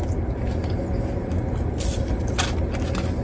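A person chewing a mouthful of french fries, with a few faint soft clicks of chewing, over a steady low background hum.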